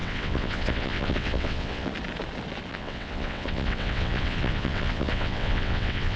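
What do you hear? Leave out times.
Steady rumble of wind buffeting the microphone of a camera on a moving bicycle, with road noise underneath.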